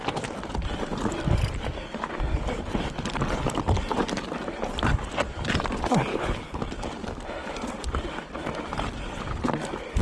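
Mountain bike riding over a rocky trail: tyres crunching over loose stones and the bike rattling, with frequent sharp knocks as the wheels strike rocks.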